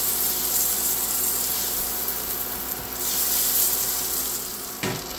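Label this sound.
frying butter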